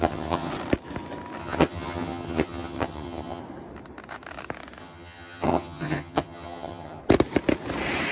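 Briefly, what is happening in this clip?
Aerial fireworks bursting.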